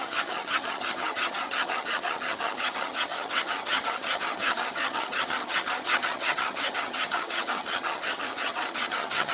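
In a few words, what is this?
sanding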